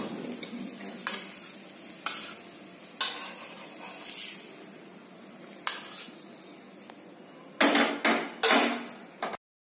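Steel spatula scraping and tapping on a nonstick tawa and clinking on a steel plate as cooked thepla are lifted off and set down, over a light sizzle. A louder run of clatters comes near the end, then the sound cuts off abruptly.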